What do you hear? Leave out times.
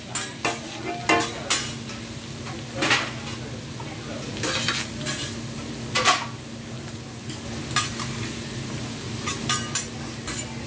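Metal spatulas clinking and scraping on a hot steel teppanyaki griddle, the knocks coming in quick runs.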